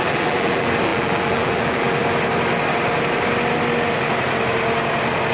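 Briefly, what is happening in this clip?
Heavy diesel machine's engine running.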